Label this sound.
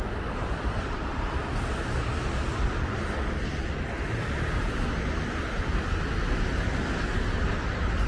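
road traffic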